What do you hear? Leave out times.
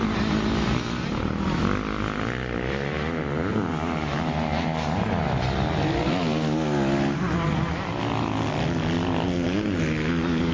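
Several off-road motocross bike engines revving, the pitch climbing and dropping again and again as the throttle is opened and closed, with more than one engine heard at once.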